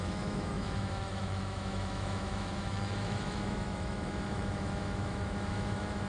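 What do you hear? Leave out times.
Electric motors and propellers of a camera-carrying drone, heard close from its onboard camera: a steady whine of several tones that slide up and down as the motors change speed.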